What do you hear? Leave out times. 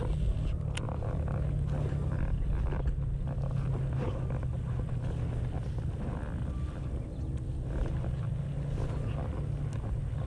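Steady low hum of a small engine running, most likely the portable petrol water pump on the pond bank, with a few sharp clicks.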